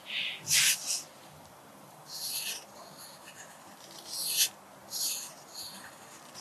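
Pencil scratching on paper while writing cursive calligraphy letters: a run of short strokes with brief pauses between them.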